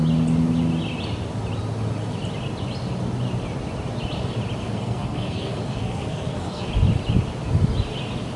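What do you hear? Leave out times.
Gentle breaths blowing into a smouldering tinder bundle to coax a friction-fire coal into flame.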